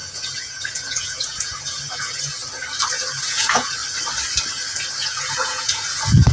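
Potato and semolina cutlets deep-frying in hot oil in a kadai: a soft sizzle with scattered small crackles. A few dull thumps, the loudest sounds, come near the end.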